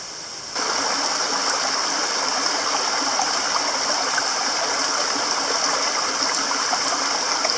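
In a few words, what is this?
creek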